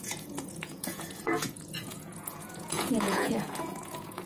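A metal spoon stirring pakodas into thick kadhi in a metal kadhai, scraping and knocking against the pot, with two sharp clinks, the louder one about three seconds in.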